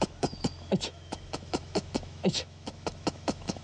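A person calling a puppy with rapid mouth clicks and kissing sounds, several sharp clicks a second, with deeper tongue clucks about once a second.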